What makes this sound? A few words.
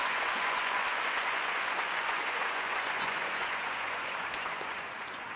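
audience applause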